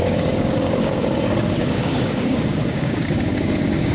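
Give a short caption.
Several two-stroke Yamaha RX-series motorcycles running together at low speed as they ride off, a steady din of engines.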